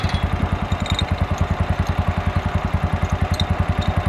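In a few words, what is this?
motorcycle engine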